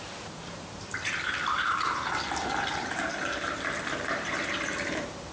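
Tea poured from a ceramic teapot into a china cup: a steady splashing stream that starts about a second in and stops cleanly about four seconds later.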